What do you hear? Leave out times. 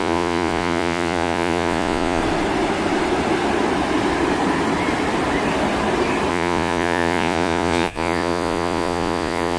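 Steady rush of falling water from a waterfall and stream, an even continuous hiss.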